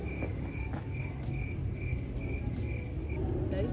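An insect chirping in a fast, even rhythm of about four short high-pitched chirps a second, all at one pitch, stopping shortly before the end, over a steady low traffic rumble.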